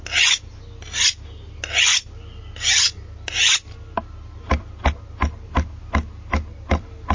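Five rasping, filing-like strokes, each swelling and then cutting off, followed by about ten sharp, evenly spaced clicks at roughly three a second, over a steady low hum.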